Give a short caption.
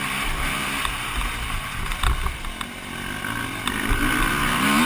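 KTM EXC-F 250 single-cylinder four-stroke dirt bike engine revving up and dropping back over and over as the bike accelerates, shifts and slows through the track, with wind rushing over the helmet-mounted microphone and a few sharp knocks as the bike hits bumps.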